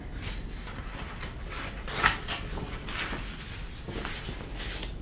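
Pages of a paperback book rustling as a page is turned and pressed flat by hand: several short, soft papery rustles, the loudest about one and a half seconds in.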